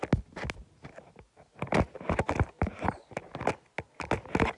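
Handling noise from a phone being picked up and turned around: fingers rubbing and knocking on the body right over its microphone, an irregular run of loud thumps and scrapes.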